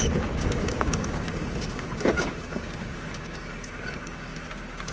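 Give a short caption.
Safari jeep moving across the grassland, its low engine rumble and wind noise on the microphone fading steadily away, with a bird calling.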